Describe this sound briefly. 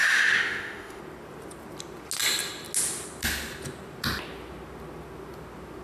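Plastic slime containers handled: irregular sharp clicks, taps and snaps of hard plastic cases and lids, a few with a short scrape or rustle after them, over a faint steady hum.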